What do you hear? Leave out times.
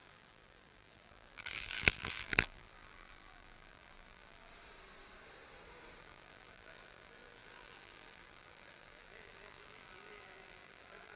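Indistinct voices and hall ambience at an indoor swimming pool.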